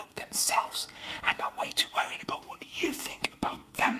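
A man whispering close to the microphone.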